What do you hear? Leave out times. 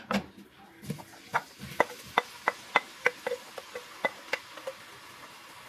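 A wooden spoon knocks and scrapes against the inside of a metal pressure cooker, stirring sliced onions in oil.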